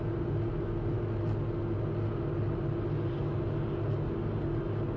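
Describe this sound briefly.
Steady in-car road noise from a dash camera: a car's engine and tyres droning on a wet road.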